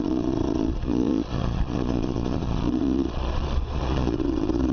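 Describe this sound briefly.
Dirt bike engine being ridden off-road: the throttle opens and closes over and over, the engine note cutting in and out with short rising revs, over a continuous rough rumble.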